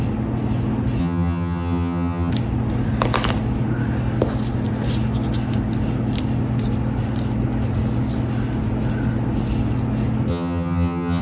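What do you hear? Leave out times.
Light handling sounds of paper and card being moved and pressed on a cutting mat: faint rustles, scrapes and small taps.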